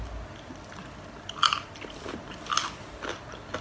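Crunching and chewing of a crisp fried spring roll, with four or five short crackly crunches in the second half.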